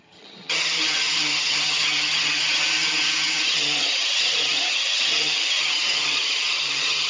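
Angle grinder with a carving disc grinding into a walnut blank, coming in abruptly about half a second in and then running loud and steady.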